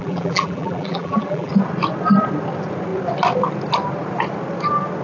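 Scattered light clicks and rustles of fresh coriander leaves being picked out of a steel bowl by hand, over a faint steady low hum.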